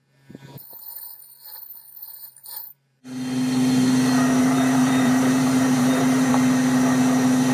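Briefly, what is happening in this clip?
Bench grinder grinding the steel hatchet head in short bursts.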